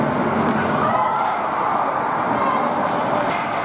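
Indoor ice rink during hockey play: a steady rumble of rink noise with skates cutting on the ice and faint distant voices.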